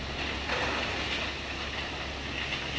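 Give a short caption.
Steady low drone of heavy machinery at a sugarcane truck-unloading platform.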